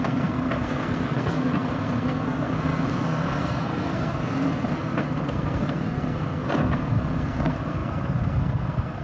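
Diesel engines of earthmoving machines running steadily, a Hidromek 300 LC H4 crawler excavator digging and a backhoe loader, with a few sharp clanks, the loudest about six seconds in.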